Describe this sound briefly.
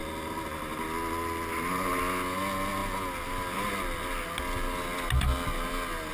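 Off-road motorcycle engine running and revving along a trail, its pitch climbing again and again as it accelerates through the gears.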